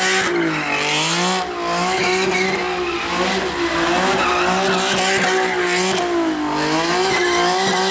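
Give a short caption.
A car doing donuts: the engine is held at high revs while the tyres spin and squeal.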